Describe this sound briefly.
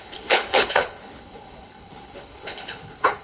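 Sharp knocks and taps of work on a handmade wooden toy tractor, in quick groups of two or three.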